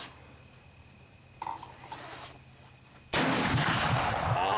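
BPI Buckhorn .50-caliber muzzleloading rifle firing a 90-grain FFG Pyrodex charge: one very loud shot about three seconds in, followed by a loud tail that lasts about a second and a half.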